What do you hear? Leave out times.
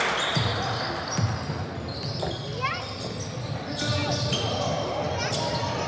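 Basketball game in a large echoing gym: a ball bouncing on the hardwood court, shoes squeaking, and players' and spectators' voices.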